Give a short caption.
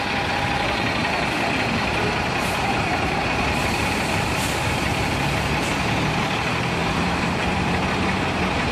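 2012 New Flyer XD60 articulated bus idling at a stop.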